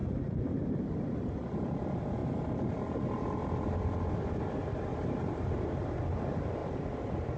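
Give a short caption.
Motorbike engine running while riding, its note swelling and easing a few times, with wind rumbling on the microphone.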